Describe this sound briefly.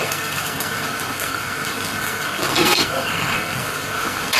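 Cookware and utensils handled at the stove and counter: about half a dozen separate knocks and clatters.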